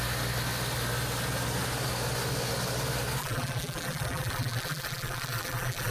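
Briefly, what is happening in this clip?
Window air conditioner compressors converted to a liquid chiller, running steadily with their fans: a constant low hum over a broad hiss. The chiller has been switched on by its thermostat and is pulling the chill box's temperature down.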